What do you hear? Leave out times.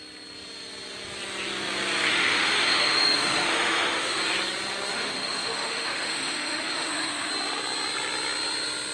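Outrage Fusion 50 electric RC helicopter flying passes overhead, its main rotor governed at about 1,950 rpm, driven by a Scorpion 4025-630kv motor.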